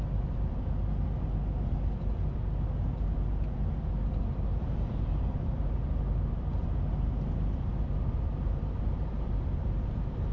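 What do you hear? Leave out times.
Truck driving, its engine and tyres making a steady low rumble.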